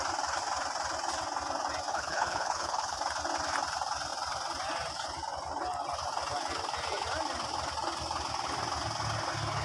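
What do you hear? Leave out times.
A heavy truck's diesel engine running steadily at idle.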